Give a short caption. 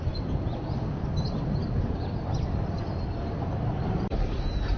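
Outdoor walking ambience.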